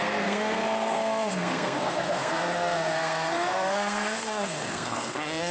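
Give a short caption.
Hyundai i20 G4 rally car driven flat out on gravel stages, its engine revving hard through the gears so that the pitch climbs and drops with each shift and lift, over tyre and gravel noise.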